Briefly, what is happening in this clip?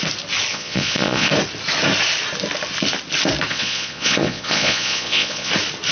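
Dough being mixed and kneaded by hand in a metal bowl, with scattered knocks and clinks of metal bowls and cups.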